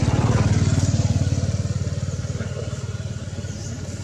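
A motor vehicle's engine passing by: a low pulsing hum that swells to its loudest about a second in, then slowly fades away.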